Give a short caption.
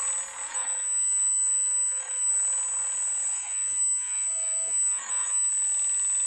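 Radio-controlled Bobcat skid steer loader with real hydraulics at work: a steady high-pitched whine from its running hydraulic system, under electric drive motors whirring that rise and fall in pitch as the machine drives, turns and raises its bucket, with a few small clicks.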